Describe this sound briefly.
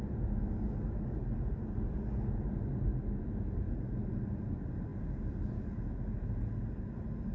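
Steady low road and tyre rumble heard inside the cabin of a moving BMW i4 M50 electric car, with no engine sound and a faint steady hum underneath.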